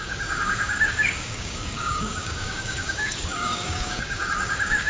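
Forest ambience of birds trilling and chirping over a steady high insect whine, the same calls coming round again about every four seconds like a loop.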